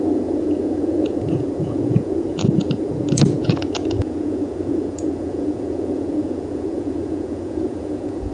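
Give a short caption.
Steady, muffled noise, strongest low in the range, picked up by a wireless lavalier mic placed inside the earcup of an EPOS H3Pro wireless headset with its active noise cancelling off.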